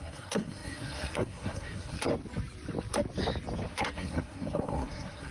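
Small fishing boat under way: a steady low rumble of motor and wind, broken by sharp knocks about once a second.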